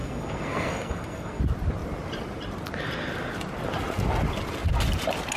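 Two Great Danes romping in snow: paws scuffling and moving over the snow, with a few low thuds.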